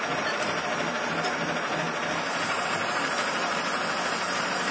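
A hob cutter on a milling machine cutting the teeth of a motorcycle chain sprocket under cutting oil, making a steady machining noise as the machine runs.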